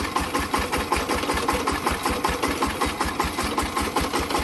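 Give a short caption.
Single-cylinder diesel engine of a công nông farm truck running steadily with a fast, even chugging.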